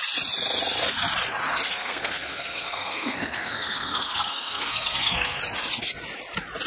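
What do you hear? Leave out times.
Sandpaper rubbed back and forth over a rusty bandsaw table wet with WD-40, taking off surface rust with a steady scratchy hiss.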